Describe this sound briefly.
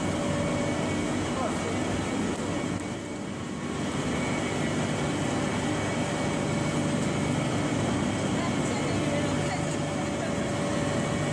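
Vertical pellet mill making rice husk pellets, a loud steady machine noise with a few steady humming tones from its motors.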